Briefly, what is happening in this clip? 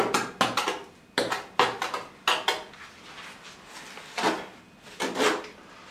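Grout being scraped and pressed into the joints of a stone flagstone floor with a hand tool: irregular scraping strokes, some in quick runs of short strokes, with short pauses between.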